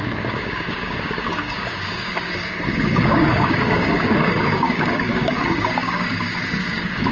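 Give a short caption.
Scuba diver breathing through a regulator underwater.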